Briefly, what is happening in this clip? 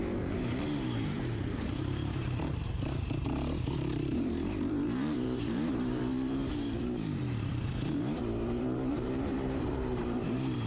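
2019 Husqvarna FC 350 four-stroke single-cylinder motocross bike being ridden hard. The engine pitch rises and falls again and again as the rider opens the throttle and rolls off through the track's jumps and turns.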